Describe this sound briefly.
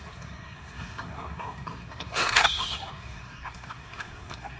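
Chickens clucking as they peck and scratch around freshly dug soil and vines, with small scattered clicks and rustles.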